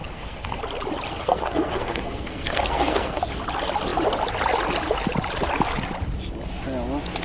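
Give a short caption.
Water splashing and churning as a small jack pike, hooked on a float-fished dead bait, thrashes at the surface while it is played in toward the landing net.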